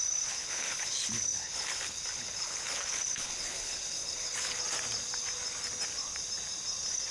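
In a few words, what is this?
insects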